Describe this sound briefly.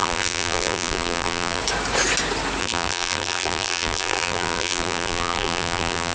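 A person eating spicy hot pot and rice in broth from a bowl with chopsticks, shovelling in mouthfuls: irregular short slurping and chewing noises, with a few sharp clicks.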